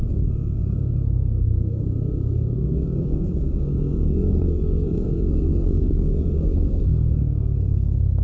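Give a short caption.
Yamaha Aerox 155 scooter's single-cylinder 155 cc four-stroke engine running at low road speed.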